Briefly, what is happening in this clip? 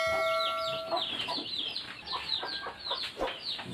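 Chickens clucking and cheeping without pause, a rapid run of short falling chirps.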